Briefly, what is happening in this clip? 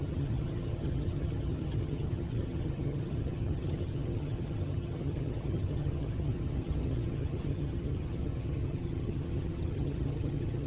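Boeing 737-500 takeoff heard from inside the cabin: the jet engines at takeoff thrust with a heavy, steady low rumble of the roll down the runway, running on through liftoff.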